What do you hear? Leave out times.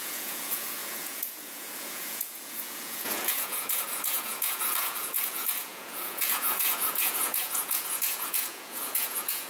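Chef's knife chopping fresh chives and parsley on a bamboo cutting board.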